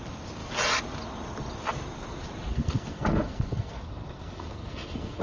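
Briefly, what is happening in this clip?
Nissan X-Trail tailgate and rear side door being handled: scattered clicks and thuds.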